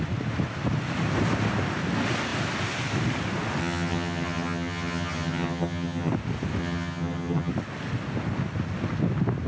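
Rough sea waves breaking and washing against a seawall, with wind buffeting the microphone; a louder rush of surf about one and a half to three and a half seconds in.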